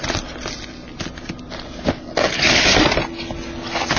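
Trading card packs in their foil wrappers handled by hand: light rustling and taps, with a brief crinkling about two and a half seconds in.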